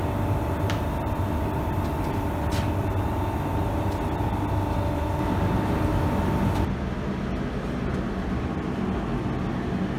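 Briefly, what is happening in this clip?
SATAjet 5000 RP spray gun with a 1.2 mm nozzle hissing in bursts as it sprays clear coat.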